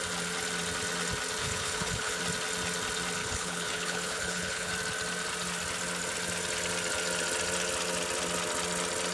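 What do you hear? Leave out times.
Porsche Cayenne Turbo (957) 4.8-litre twin-turbo V8 idling steadily with a quick, regular ticking from the engine, which the owner fears may be piston slap.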